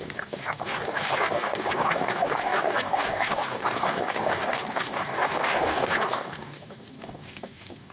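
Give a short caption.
A few faint clicks of plastic toys being handled.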